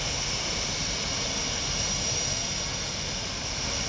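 Several Blue Angels F/A-18 Hornet jet engines idling on the ramp: a steady, high-pitched whine over a low rumble.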